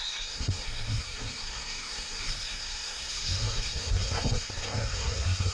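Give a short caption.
Water rushing down an open plastic water slide, a steady hiss.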